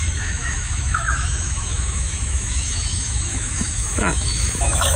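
Rainforest ambience: insects chirring steadily, with a short bird chirp about a second in. A low rumble of phone handling sits on the microphone, with a knock at the start and a brief rustle about four seconds in.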